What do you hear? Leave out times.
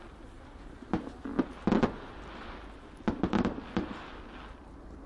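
Starmine fireworks display.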